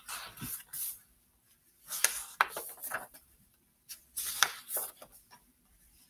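Paper rustling as a picture book is handled and its pages are turned, in three bursts with a few sharp taps.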